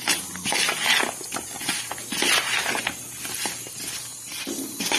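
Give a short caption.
Metal spoon stirring and tossing spice-coated cut okra in a bowl: soft, irregular scrapes and clicks of the spoon against the bowl and the pieces.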